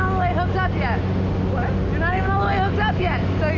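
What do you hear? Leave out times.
Steady drone of a small propeller plane's engine heard inside its cabin, with voices talking over it.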